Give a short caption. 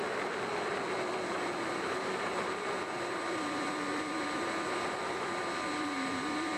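Brushless electric motor and propeller of an RC foam plane heard from its onboard camera in flight, running steadily with the pitch wandering up and down as the throttle changes, over a haze of noise.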